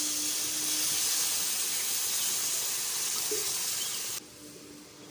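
Water poured from a bottle into a hot kadai of frying prawns and masala, with a steady hissing rush of water hitting the hot oil. It cuts off suddenly about four seconds in.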